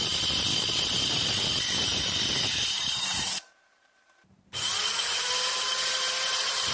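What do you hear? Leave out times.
Worx compact circular saw cutting a brass bar held in a vise: a steady high whine over the rasp of the blade in the metal.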